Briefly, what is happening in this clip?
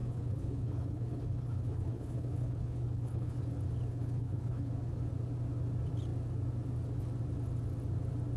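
A steady low machine hum, with a few faint high ticks scattered over it.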